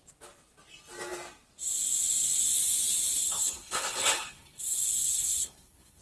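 Hissing rush of breath as a man blows by mouth into a black cylindrical truck air-brake part, the air passing through it. Two blows: a long one of about two seconds starting one and a half seconds in, and a shorter one about four and a half seconds in.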